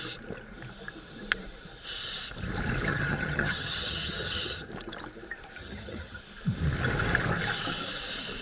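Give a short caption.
Scuba diver breathing through a regulator underwater.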